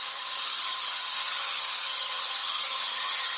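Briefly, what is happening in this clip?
A few light clicks and knocks of metal being handled.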